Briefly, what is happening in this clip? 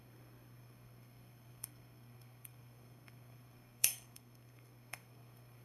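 Small hard-plastic Playmobil figure parts clicking as they are pressed and snapped into place by hand: a few sharp, separate clicks.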